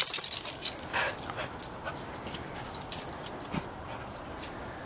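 A dog moving briskly about on concrete, its collar tags jingling in quick, irregular clinks.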